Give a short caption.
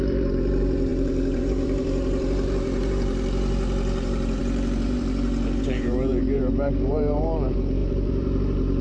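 Stunt motorcycle engine idling steadily while it warms up on a frosty morning, its exhaust steaming.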